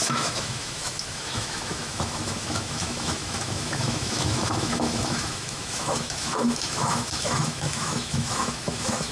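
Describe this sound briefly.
A silicone-coated whisk stirring flour into a thick batter in a ceramic bowl.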